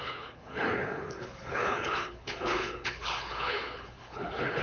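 A man breathing in and out close to the microphone through a face mask, roughly one breath a second.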